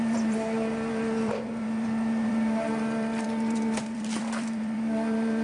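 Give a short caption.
Automatic continuous-feed scrap baler running: a steady machine hum made of several tones, one of which drops in and out as the press cycles, with scattered sharp knocks as compacted scrap is pushed through the bale chute.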